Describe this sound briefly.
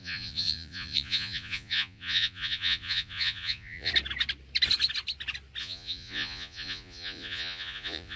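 Small birds chirping rapidly and without pause, over a steady low hum: parent birds calling in alarm as a snake raids their nest.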